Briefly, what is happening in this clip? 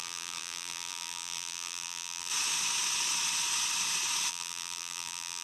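Sawmill bandsaw headrig running steadily, a loud machine drone with a high whine from the blade.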